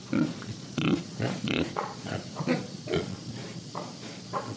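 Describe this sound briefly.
Young pigs grunting close to the microphone.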